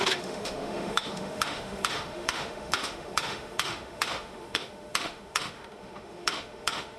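Hand hammer striking a steel drift punch driven through a red-hot bar held in a bench vise: sharp metal-on-metal blows in a steady rhythm of a little over two a second. They are drifting out, or enlarging, a punched hole in the hot steel.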